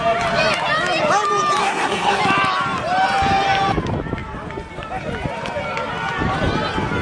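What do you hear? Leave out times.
Spectators shouting and calling out over one another as racehorses gallop along a dirt track, with the thud of hooves underneath.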